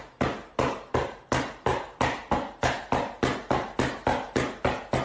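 Rapid rhythmic thumps or slaps, about three a second and evenly spaced, each a sharp hit with a short low thud that dies away before the next.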